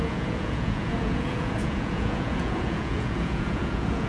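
Steady low rumbling background noise, even in level, with no speech.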